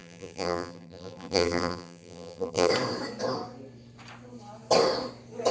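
A person coughing in a series of about five short, sudden coughs spread over several seconds.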